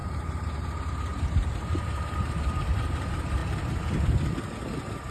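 Jeep Cherokee XJ's 4.0-litre straight-six idling, a steady low rumble with a thin steady whine above it.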